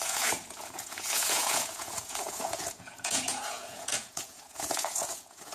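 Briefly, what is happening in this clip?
A padded paper mailing envelope being handled and torn open, crinkling and ripping in irregular bursts.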